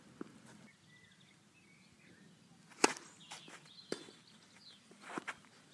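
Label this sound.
tennis racket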